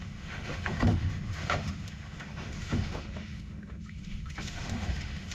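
A wet gill net being hauled by hand into a wooden outrigger boat: several short slaps and splashes of mesh and water against the hull over a steady low rumble.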